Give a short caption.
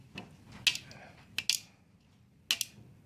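Fingers picking and prying at an EEPROM chip on a copier's circuit board, trying to get it off: about a dozen sharp, irregular clicks and short scrapes of plastic and metal.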